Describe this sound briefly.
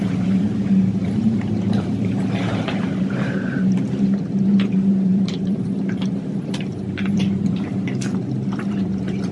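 Thin vinyl of a deflated pool float crinkling and rustling in short irregular bursts as it is handled and spread out, over a steady low hum.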